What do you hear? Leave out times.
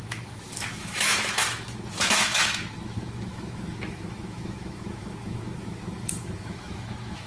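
Home-built magnet crankshaft machine driven by a small 12 V electric motor, running with a steady low hum.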